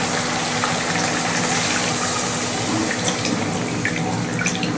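A little water poured in a thin stream into a hot iron kadai of fried mustard and poppy-seed paste: a steady pouring hiss that slowly fades, with a few light clicks in the second half.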